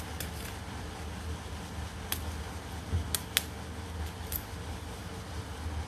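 Handling of an Asus X441B laptop's plastic top case and keyboard: a few sharp small clicks and taps of plastic and metal, with one dull knock about halfway, over a steady low hum.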